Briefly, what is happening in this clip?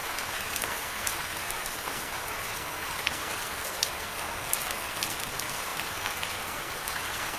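Heavy rain falling steadily, a dense even hiss with many sharp drop impacts ticking through it.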